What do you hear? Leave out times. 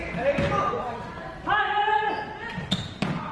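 Basketball bouncing on the court floor during live play, with players and onlookers shouting and calling out.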